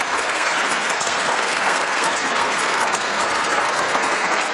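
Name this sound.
applause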